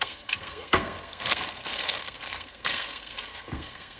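Crinkling and rustling handling noise, like packaging being handled, broken by several sharp clicks and knocks. The loudest click comes about a second in.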